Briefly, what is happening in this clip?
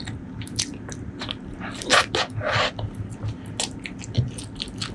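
Close-miked eating of spicy stir-fried instant noodles: wet chewing with many sharp mouth clicks at an irregular pace, and stretches of noodles being slurped in.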